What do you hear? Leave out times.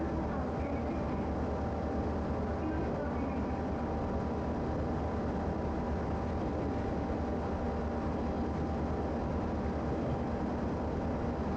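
Ex-JNR KiHa 30 series diesel railcar running along the line, heard from inside its driver's cab: a steady diesel drone mixed with wheel and rail noise.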